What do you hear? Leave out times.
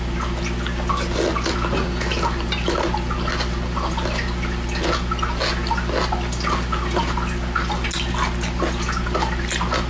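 Close-up wet chewing of a juicy mango and cucumber salad: scattered moist smacks and clicks, with a few sharper clicks, over a steady low hum.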